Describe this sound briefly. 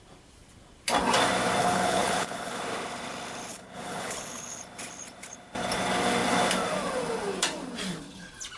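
Drill press motor switched on, running steadily while a twist bit drills an aluminium plate.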